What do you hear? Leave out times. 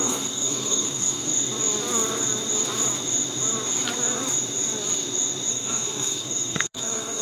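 Crickets chirping steadily in the night, a high rapidly pulsing trill, over a low hum of honeybees clustered at the hive entrance.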